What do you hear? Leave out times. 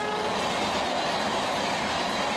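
Indian Railways electric locomotive sounding its horn as it passes at speed.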